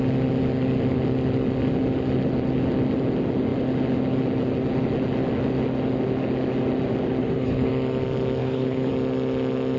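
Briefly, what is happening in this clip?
Butterfly Monarch gyroplane in flight: its engine and pusher propeller running at a steady pitch, heard close up from the airframe.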